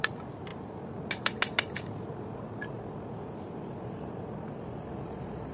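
A single sharp knock, then a quick run of four sharp knocks a little over a second in, over a steady rushing background noise.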